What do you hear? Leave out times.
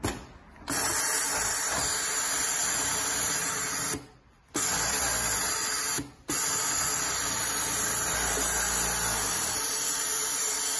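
Juki MO-6916R industrial overlock (serger) machine with a servo motor running at sewing speed, a steady whirr with a strong hiss of air from its waste-suction unit.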